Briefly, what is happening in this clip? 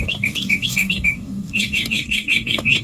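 Small birds chirping.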